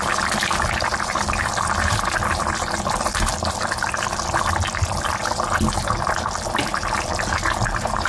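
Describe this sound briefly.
Chicken and potato curry bubbling in a wok, with small pops and a spatula clicking and scraping against the pan as it is stirred.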